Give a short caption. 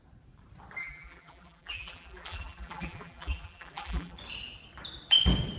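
Table tennis rally.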